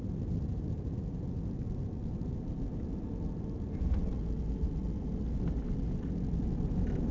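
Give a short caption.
Airbus A320 cabin noise heard from a window seat over the wing: the steady rush of engines and airflow on final approach.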